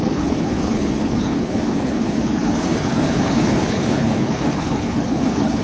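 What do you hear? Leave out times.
CTA Blue Line rapid-transit train heard from inside the car while running at speed.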